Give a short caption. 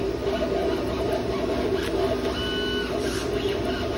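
Stencil brush scrubbing and dabbing paint over a stencil on the wooden top of a cable spool: a continuous, rhythmic scrubbing.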